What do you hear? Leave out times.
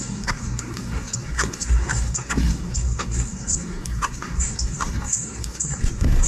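Small songbirds at a seed feeder giving short, sharp, very high chip notes over and over.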